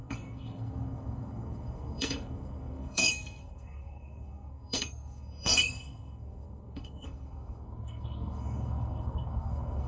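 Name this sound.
hammer on anvil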